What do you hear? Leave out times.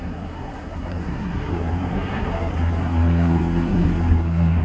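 Canadair CL-415 water bomber's twin turboprop engines at high power as it scoops and lifts off the water.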